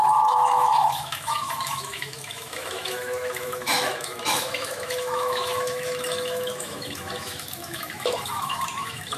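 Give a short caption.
Aquarium water trickling and dripping.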